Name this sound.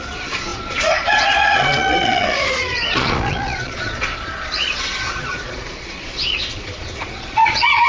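rooster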